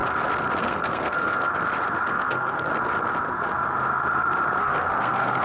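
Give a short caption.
Honda VFR800 VTEC's V4 engine running while riding, heard through a camera mounted on the bike, mixed with wind and road noise and a fast rattling of the mount.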